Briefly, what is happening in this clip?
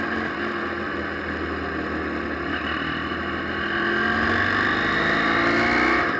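Motorcycle under way on a wet road: the engine runs with its pitch rising and falling as it accelerates and shifts, under a steady rush of wind and tyre hiss.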